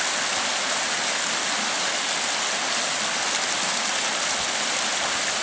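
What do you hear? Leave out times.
Creek water rushing over rocks in a steady hiss.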